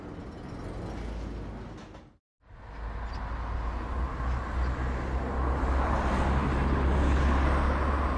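Outdoor road-traffic noise, a steady rumble and hiss. It cuts out briefly just before two and a half seconds in, then returns and swells to its loudest a little past the middle before easing off.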